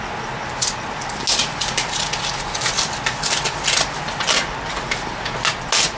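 A paper envelope being torn open and handled: irregular crisp rips and rustles, coming in small clusters, the sharpest ones near the end.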